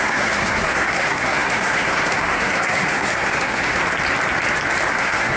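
Football stadium crowd applauding steadily: thousands of hands clapping together in a dense, even wash.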